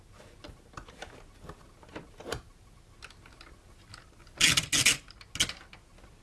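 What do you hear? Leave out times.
Light clicks and scratches of fingers handling a toy truck's cardboard and plastic display box.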